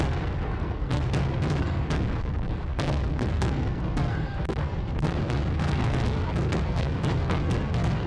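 Aerial fireworks shells launching and bursting in a dense, overlapping barrage: sharp bangs several times a second over a constant heavy low rumble, very loud.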